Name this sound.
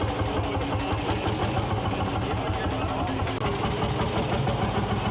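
tractor engine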